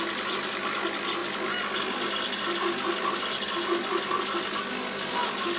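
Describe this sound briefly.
Laser cutter running as it cuts rows of small holes in a thin wooden sheet: a steady mechanical hum with a whir that keeps wavering as the head moves.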